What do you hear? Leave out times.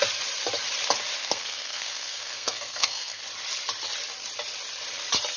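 Food stir-frying in a hot oiled wok: a steady sizzle.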